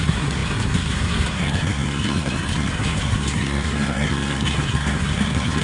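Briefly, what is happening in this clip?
Paramotor engine running steadily.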